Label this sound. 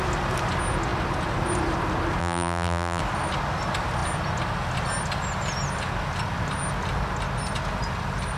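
tractor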